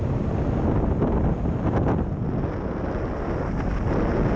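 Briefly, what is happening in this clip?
Wind buffeting the camera's microphone, a loud, steady rumble that swells and dips, as the rider is pulled along by the kite on a landboard.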